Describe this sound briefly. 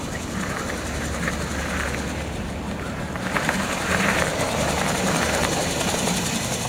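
Model class 47 diesel locomotive running on garden railway track: its electric motor hums steadily and the wheels clatter lightly on the rails.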